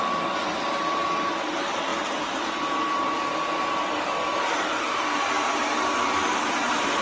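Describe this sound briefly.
Robot vacuum cleaner running on a hard wooden floor: a steady whirring hum with a thin high whine that comes and goes.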